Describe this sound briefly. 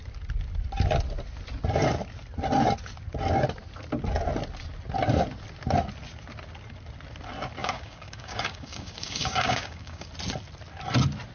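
Irregular knocks and clinks of hard objects being handled.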